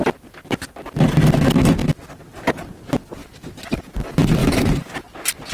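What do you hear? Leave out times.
Hand saw cutting through hollow plasterboard, sawing out a square hole for a switch back box.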